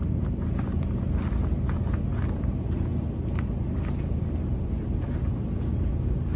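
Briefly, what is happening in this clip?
Microfiber cloth rubbing over a plastic TV remote in rubber-gloved hands, with scattered light clicks and rubs, over a steady low rumble.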